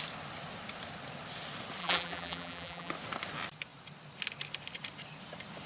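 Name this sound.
insects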